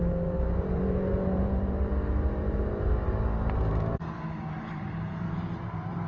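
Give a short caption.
Inside the cabin of a 1989 Honda Civic ED7.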